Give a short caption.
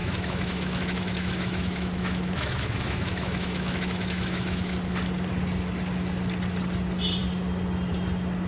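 Steel vessels handled against a large aluminium pot of boiling water while soaked rice is tipped in, over a steady hiss and hum.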